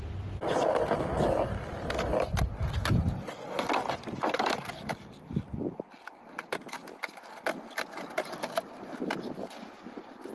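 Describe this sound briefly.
Skateboard wheels rolling over concrete, with a string of sharp clacks of the board against the ground.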